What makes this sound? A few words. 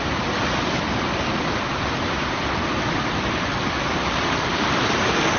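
ocean waves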